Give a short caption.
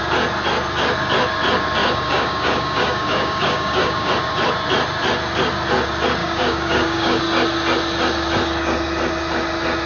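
Bridgeport-type vertical milling machine running, its cutter machining the bore of a worn tractor clutch pedal: a steady hum with an even pulsing beat.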